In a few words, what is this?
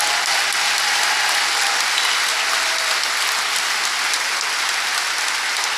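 applause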